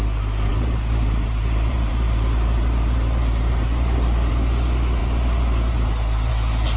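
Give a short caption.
Heavy diesel engine of an earthmoving machine running steadily with a deep, continuous hum and some mechanical clatter.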